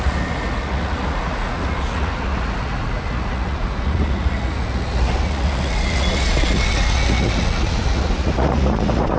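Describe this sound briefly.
City street traffic with buses passing close by: bus engines running and pulling through a junction over a steady rumble of other traffic.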